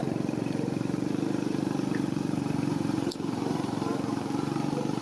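An engine running steadily with a fast, even pulse, with one sharp click a little past three seconds in.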